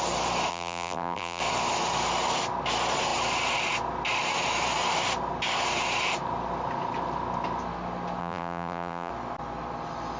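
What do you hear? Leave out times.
Airbrush spraying paint onto a fishing lure.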